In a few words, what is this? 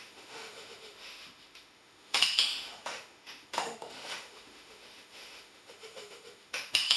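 clicker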